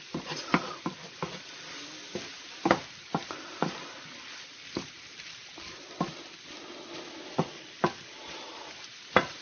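Orange chicken sizzling in a frying pan while it is stirred, with irregular knocks and scrapes as the utensil hits the pan.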